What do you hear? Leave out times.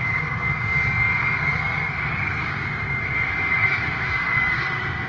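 Boeing 737-800's CFM56 turbofan engines at taxi power: a steady high whine over a low rumble, the whine sinking slightly in pitch.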